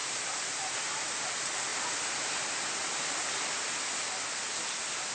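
Steady rain falling on leafy trees, an even hiss with no breaks.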